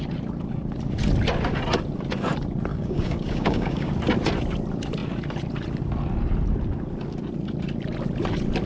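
Small outrigger boat moving across open water: a steady low rumble with frequent short splashes and slaps of water against the hull and outrigger, and wind buffeting the microphone.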